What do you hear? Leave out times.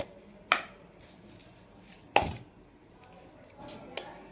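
Kitchenware being handled: about eight short, sharp knocks and clicks, unevenly spaced.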